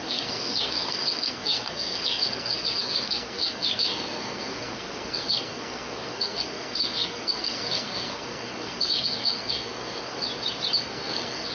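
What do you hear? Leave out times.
Small songbirds chirping: many short, high chirps in quick irregular clusters, over faint steady background noise.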